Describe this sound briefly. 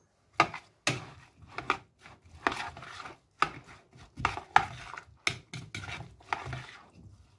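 A metal spoon stirring and tossing a shredded fennel and apple salad in a bowl, with repeated irregular clinks and scrapes of the spoon against the bowl.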